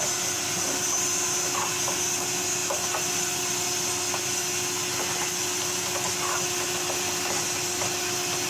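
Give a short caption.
A vacuum cleaner runs steadily with a constant hum and suction hiss while its crevice nozzle draws dust out of the plastic body shell of a vintage Hoover upright. Scattered light clicks and scrapes come from the nozzle and a paintbrush working against the plastic.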